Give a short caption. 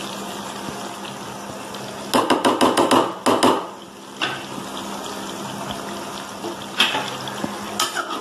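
Frying in a steel kadai: a low, steady sizzle.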